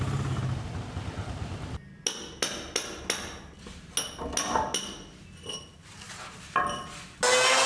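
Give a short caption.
Building work with hand and power tools.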